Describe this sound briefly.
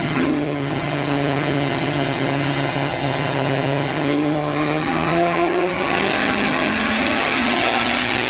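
Turbocharged BMW E36 M3 drift car engine running on a chassis dyno during tuning.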